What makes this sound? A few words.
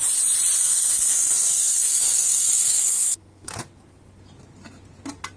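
pressure cooker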